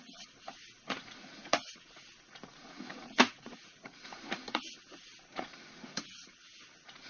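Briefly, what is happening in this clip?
Sewer inspection camera's push cable being drawn back and wound onto its reel.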